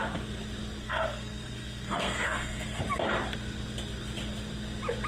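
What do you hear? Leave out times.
Chihuahua snarling and giving short, sharp barks and yaps, about half a dozen spaced unevenly: an aggressive warning while it guards a rope toy from another dog.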